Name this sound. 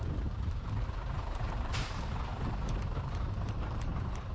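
footsteps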